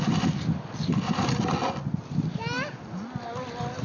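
Snow shovel blade scraping and knocking over wet asphalt and slush in short, irregular pushes, loudest at the start. A brief high-pitched voice sounds a little past the middle.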